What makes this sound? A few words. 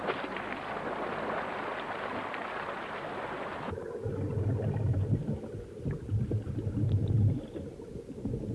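water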